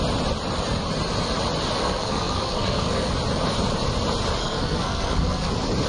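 Muddy floodwater rushing and churning in a steady torrent against a concrete wall, with wind buffeting the microphone.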